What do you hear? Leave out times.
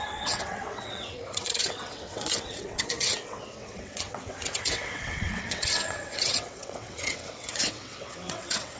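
Kitchen knife peeling a root vegetable by hand.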